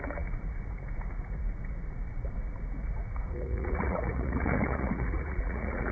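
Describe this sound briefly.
Rubber wellington boots wading slowly through a shallow puddle, the water sloshing and splashing in several drawn-out surges. The audio is slowed down by slow-motion recording.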